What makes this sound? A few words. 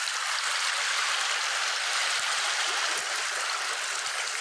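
stream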